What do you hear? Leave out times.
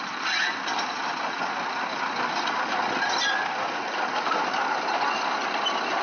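Sugar cane train on narrow-gauge track: a steady rattle of the locomotive and cane bins, with scattered sharp knocks.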